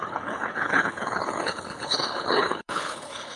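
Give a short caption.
Empty iron ore gondola wagons rolling past on curved track.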